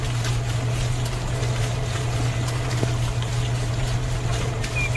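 A steady low hum, like a small motor running, under an even hiss with a few faint clicks.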